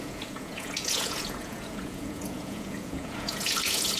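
Gentle stream of tap water running into a sink as a wet woollen shawl is rinsed under it, with two louder splashes, about half a second in and near the end.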